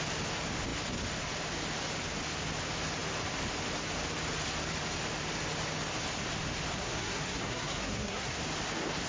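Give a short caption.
Wind rushing over the microphone and water rushing along the hull of a sailboat under way in choppy seas, a steady noise with a constant low hum beneath it.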